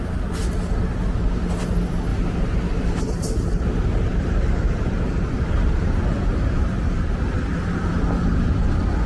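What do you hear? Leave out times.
City street traffic.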